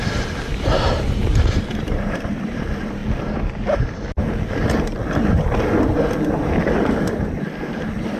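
Wind buffeting the microphone over the rumble and rattle of a mountain bike rolling over a rooty dirt trail, with scattered knocks. The sound cuts out for an instant a little over four seconds in.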